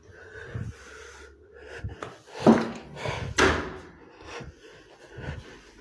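Close handling and movement noise from a handheld phone, with a person's breathing. Two sharper, louder sounds come about halfway through.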